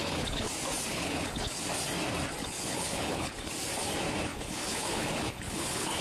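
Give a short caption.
Paper cup forming machine and double-wall cup sleeve machine running in production.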